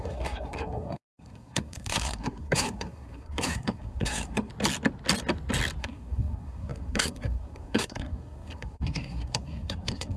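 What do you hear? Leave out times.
Socket tool on an extension working a screw in a car door's handle opening: a long run of irregular metal clicks and clinks, over a low background rumble.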